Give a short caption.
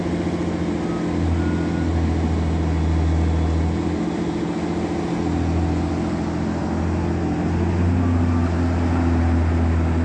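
Tata Hitachi EX200 excavator's diesel engine running steadily under hydraulic load as the boom and bucket dig through wet mud.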